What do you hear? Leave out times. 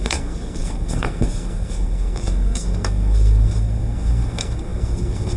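Glossy trading cards being flipped and slid against one another in the hands, soft rustling with a few sharp clicks as cards snap past each other. A steady low hum runs underneath.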